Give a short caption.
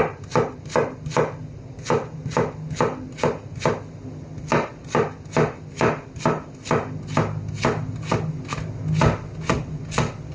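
Chef's knife chopping a crisp white root vegetable into matchsticks on a cutting board.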